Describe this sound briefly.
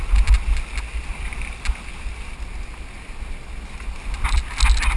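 Ride noise from a camera on a mountain bike rolling along a dirt singletrack: wind buffeting the microphone in gusts over the rumble of the tyres.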